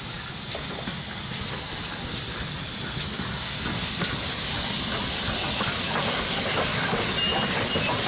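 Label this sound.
steam locomotive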